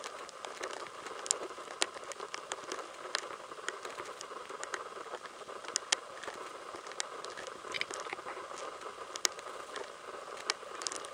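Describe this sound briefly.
Footsteps on a sandy path strewn with dry palm litter.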